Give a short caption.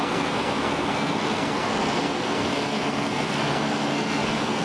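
Cabin noise of a Cessna 172 in cruise flight, heard from inside the cockpit: the piston engine and propeller running at a constant setting, mixed with airflow, as one loud, even drone with steady low tones.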